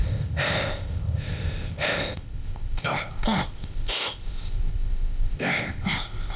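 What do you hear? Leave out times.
A man breathing hard and fast, out of breath from exertion.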